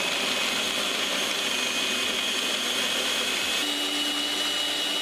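Electric food chopper running steadily, its blade grinding onions, ginger and garlic into a paste. The motor's whine shifts slightly in pitch about four seconds in.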